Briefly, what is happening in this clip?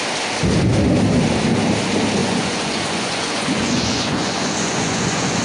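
Heavy rain pouring onto floodwater.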